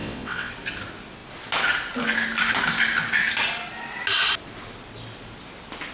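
Metal spoon stirring and scraping in a glass mixing bowl, a quick run of clicks, then one sharp clink of the spoon knocked against the glass about four seconds in.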